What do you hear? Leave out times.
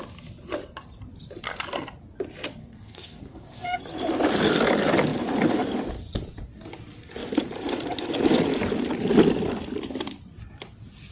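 Plastic toy garbage trucks being worked by hand: a run of sharp clicks and clattering knocks.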